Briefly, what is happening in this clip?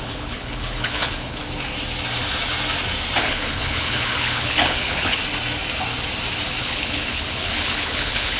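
Za'atar-seasoned chicken pieces sizzling steadily in a nonstick frying pan.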